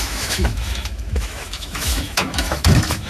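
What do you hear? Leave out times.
Handling of a car.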